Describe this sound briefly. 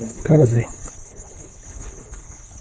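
Steady high-pitched drone of insects in the undergrowth.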